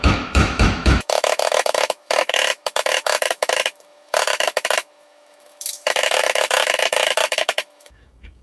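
A rubber mallet knocking a plastic ceiling fan box up into its hole in the drywall, about five heavy blows. These are followed by three longer bursts of rapid rasping clatter.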